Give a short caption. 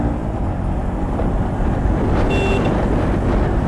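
Bajaj Pulsar NS200's single-cylinder engine pulling under hard acceleration at highway speed, heard from the rider's seat.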